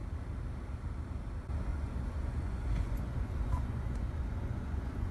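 Steady low rumble inside a car's cabin, a little louder about two seconds in, with a few faint short clicks three to four seconds in.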